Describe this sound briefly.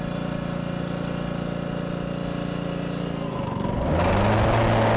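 Honda HRC216 commercial mower's engine running with the blade disengaged.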